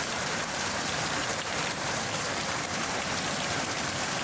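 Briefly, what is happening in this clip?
Heavy hail pelting down: a dense, steady clatter of countless hailstones striking hard surfaces.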